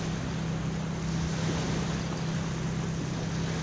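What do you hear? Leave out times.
A steady low engine drone with wind buffeting the microphone and small waves lapping at the shore.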